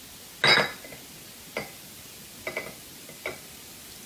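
Glassware being handled on a wooden table: one sharp knock of glass against glass or wood less than a second in, then a few light taps and clinks.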